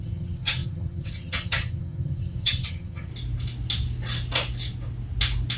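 Scattered light clicks and taps of hand tools and parts being handled during work on the motorcycle's fork clamps, coming irregularly about once or twice a second, over a steady low hum.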